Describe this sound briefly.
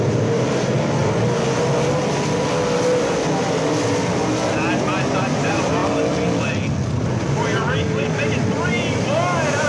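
A field of dirt-track modified race cars racing at speed, their V8 engines making a loud, continuous din whose pitch wavers as the cars pass by and go round the track.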